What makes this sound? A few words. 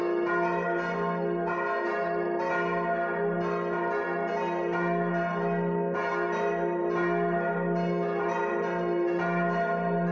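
church bells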